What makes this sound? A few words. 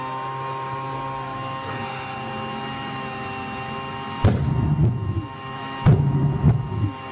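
jet engine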